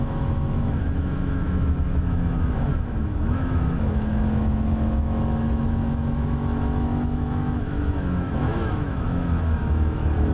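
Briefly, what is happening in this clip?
Porsche 993 Carrera 2's air-cooled flat-six heard from inside the cabin under hard acceleration, its pitch climbing through the revs and breaking off at each gear change.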